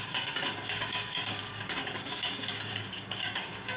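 Wire balloon whisk beating yogurt in a stainless steel bowl: quick, irregular scraping and clinking of the wires against the steel, stopping near the end.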